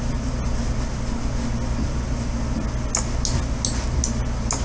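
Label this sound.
computer clicks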